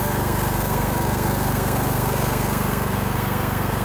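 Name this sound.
lawn mower engine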